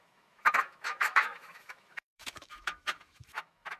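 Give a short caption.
Intermittent handling sounds of measuring and marking out a metal drywall track: scraping and rustling against the foil-faced insulation and metal profile, with sharp clicks, in several short bursts separated by brief quiet gaps.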